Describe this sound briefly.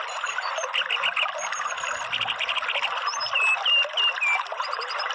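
Orange-headed thrush singing in short whistled phrases of quick rising and falling notes, over a steady rush of running water.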